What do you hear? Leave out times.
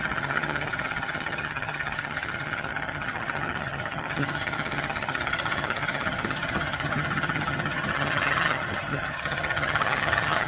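Eicher 380 40 HP tractor's diesel engine running steadily, with a knocking note.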